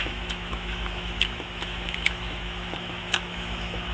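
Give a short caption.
Eating sounds.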